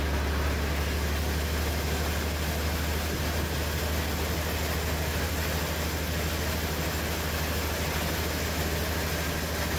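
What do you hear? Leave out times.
Large log band saw running steadily, a constant low hum under an even wash of noise that does not change throughout.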